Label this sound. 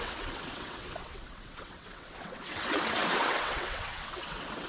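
sea waves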